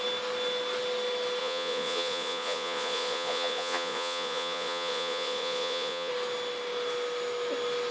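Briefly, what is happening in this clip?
Vacuum cleaner running through its hose and wand.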